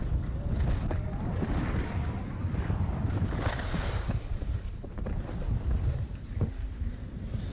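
Wind buffeting the microphone of a skier's camera during a downhill ski run, a loud steady low rumble, with skis hissing and scraping on the snow, loudest about three and a half seconds in.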